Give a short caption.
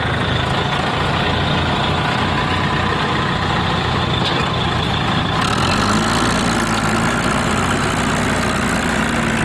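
Heavy diesel engine running steadily.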